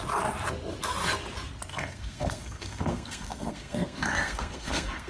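A dog wriggling on carpeted stairs, its body rubbing on the carpet, with a string of short noises from the dog about once a second.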